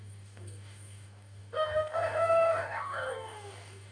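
A rooster crowing once, starting a little under two seconds in: one pitched call of about two seconds that drops in pitch as it trails off.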